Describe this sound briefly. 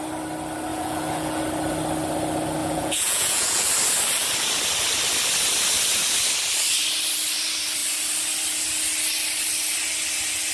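Speedaire 3 hp single-stage, splash-lubricated electric air compressor running with a steady hum and a low pulsing from the pump.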